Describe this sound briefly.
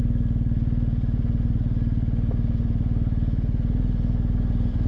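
BMW R1250GS Adventure's boxer-twin engine running steadily as the bike rolls along a dirt track, with occasional knocks.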